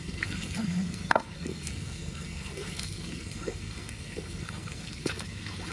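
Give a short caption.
Forest stream flowing, with scattered splashes and knocks from work damming it for a bamboo fish trap. Birds chirp on and off throughout.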